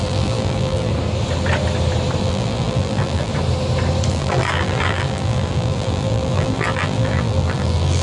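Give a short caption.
Hyundai crawler excavator's diesel engine running steadily with a steady whine. Clusters of sharp cracks and knocks come several times over it, from the fork and grapple working through trees, stumps and brush.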